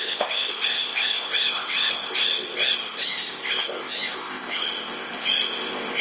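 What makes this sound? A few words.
animal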